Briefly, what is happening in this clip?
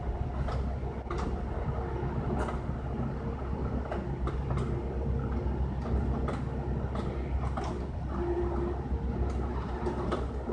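Steady low mechanical hum with a few faint steady tones, broken by scattered short clicks and knocks.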